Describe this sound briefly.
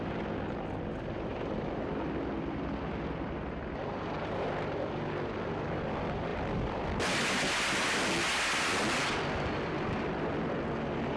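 AH-64 Apache attack helicopter's rotor and engines running in flight.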